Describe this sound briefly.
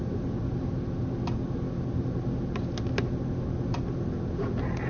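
Leaking kitchen faucet dripping into the sink: small, sharp drips at irregular intervals over a steady low hum.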